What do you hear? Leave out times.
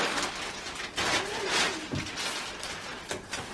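Laundry and a bag being handled and set down on a twin-tub washing machine's lid: irregular rustles and knocks.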